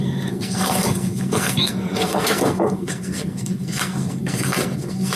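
Paper planner pages rustling, with irregular light clicks and taps as loose inserts are handled and fitted into the planner.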